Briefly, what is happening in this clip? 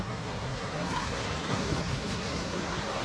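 Small waves breaking and washing up a pebble beach, a steady surf noise that swells and eases gently.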